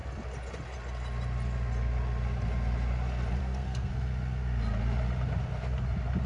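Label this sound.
construction machinery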